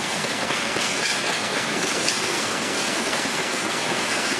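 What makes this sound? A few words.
freight train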